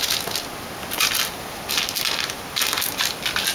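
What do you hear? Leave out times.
A ragdoll cat pawing and scrabbling after a toy mouse on a wooden floor by a cardboard box: scattered short, scratchy rustles and scrapes, about a dozen at irregular intervals.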